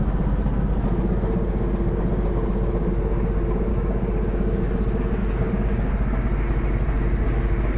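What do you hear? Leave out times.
Steady drone of engines and deck machinery on a longline fishing boat, with a low hum throughout.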